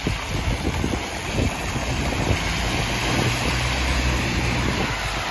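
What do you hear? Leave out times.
Wind rushing over the microphone while cycling along wet paving.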